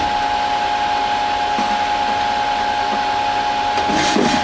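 Steady fan hum from running lab equipment, with a steady high tone in it. A click comes right at the start and a knock about four seconds in as the spectrophotometer's sample chamber lid is handled.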